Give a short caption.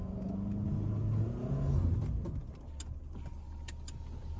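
Jeep Renegade's engine working through soft sand.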